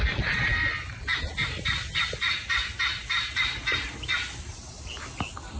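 A bird calling faintly in a quick, even series of short notes, about three or four a second, which stops a little over four seconds in.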